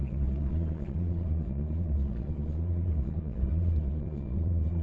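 Steady low engine drone of the passing lake freighter John J. Boland carrying across the water, with some wind on the microphone.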